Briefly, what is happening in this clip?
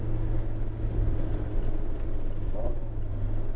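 Modified Mazda MX-5 (ND) 2.0-litre four-cylinder running through a Skunk2 4-1 header and Remark cat-back exhaust at part throttle, heard from inside the open cabin. The engine note is steady, and its pitch rises and falls a few times.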